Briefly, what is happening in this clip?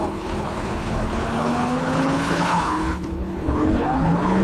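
Lamborghini Huracán's 5.2-litre V10 accelerating.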